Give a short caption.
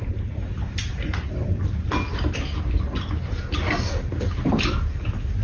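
Spoons and chopsticks clicking against bowls and a metal serving tray during a meal of stew, in short irregular taps, with eating sounds between.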